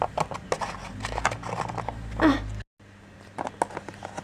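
Light taps and clicks of a small plastic Littlest Pet Shop toy figure being handled and walked over model scenery. About two and a half seconds in comes one louder, short sound that slides down in pitch, and the sound then cuts out briefly.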